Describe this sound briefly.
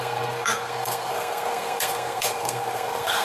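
Metal spatula stirring jackfruit curry in a stainless-steel kadhai.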